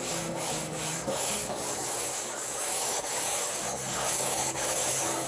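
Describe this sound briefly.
A pumice grill brick scrubbing the wet, hot stainless steel top of a Kitchen Queen wood cook stove, rasping back and forth in quick repeated strokes.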